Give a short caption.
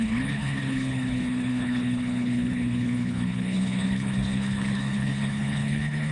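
Twin-cylinder race motorcycle engine, heard onboard, pulling hard at high revs over a rush of wind.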